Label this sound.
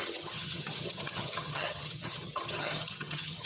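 frying garlic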